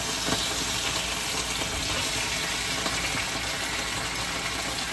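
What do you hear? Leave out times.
Marinated oxtails searing in hot olive oil in a cast iron skillet: a steady frying sizzle with the grease popping, because liquid from the marinade is in the pan.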